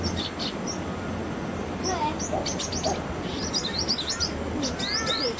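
Brown-throated sunbird calling: quick, high twittering chirps in short runs, broken by brief pauses.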